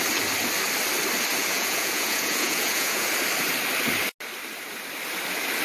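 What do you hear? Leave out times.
Shallow river rushing steadily over rocks.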